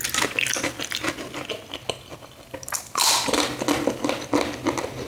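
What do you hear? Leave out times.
Close-miked chewing and biting, with crunchy bites, as a mouthful of food is eaten by hand.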